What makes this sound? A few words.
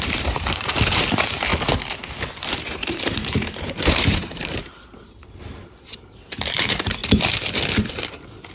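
paper wrapper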